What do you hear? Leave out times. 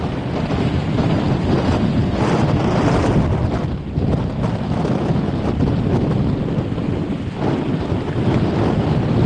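Strong wind buffeting the microphone: a loud, dense low rumble with a few brief dips.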